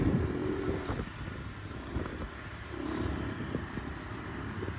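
Motor scooter engine running on the move, easing off about a second in and picking up again around three seconds, with wind rumbling on the microphone.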